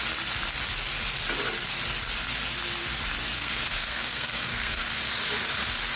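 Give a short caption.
Chopped onions sizzling in hot oil in a nonstick pan while being stirred with a wooden spatula.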